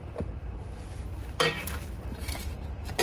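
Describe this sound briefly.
Metal shovel working soil: a few knocks and scrapes of the blade.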